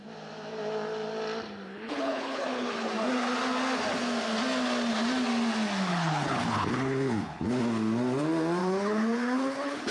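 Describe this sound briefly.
Several rally cars driven hard in turn, one after another: their engines rev up and fall back through repeated gear changes.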